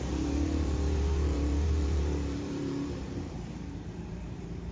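Motorcycle passing by: its engine grows loud just after the start, holds for about two seconds, then fades away.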